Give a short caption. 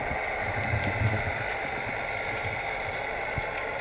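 Underwater sound recorded through an action-camera housing.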